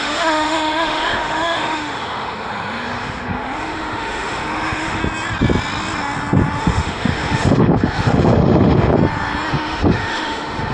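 An Alpha Dragon nitro RC buggy's small two-stroke glow engine runs at steady part throttle during break-in. Its pitch sags briefly about one and a half seconds in, then picks back up. Several short, loud knocks come in a cluster from the middle to near the end.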